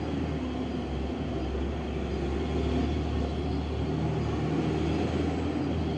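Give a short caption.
Steady engine hum and road noise of a vehicle driving along a road, heard from inside the moving vehicle, with a deep low drone throughout.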